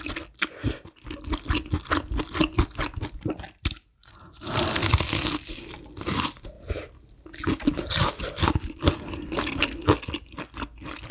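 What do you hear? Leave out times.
Close-miked eating: chewing and crunching of a breaded, deep-fried cheese pork cutlet and creamy spicy udon noodles.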